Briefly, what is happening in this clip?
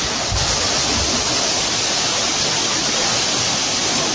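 Steady rushing hiss of water from a tall waterfall, about 150 m high, plunging into the pool below.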